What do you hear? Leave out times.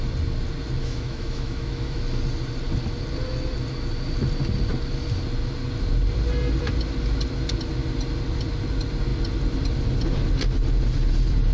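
Low road and engine rumble inside a moving car, picked up by a dashcam.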